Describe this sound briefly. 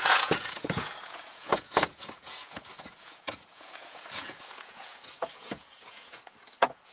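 Plywood shelf pieces being handled and fitted.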